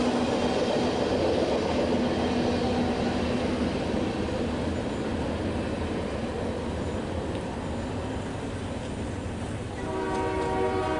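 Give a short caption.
Freight train of tank cars and boxcars rolling past close by.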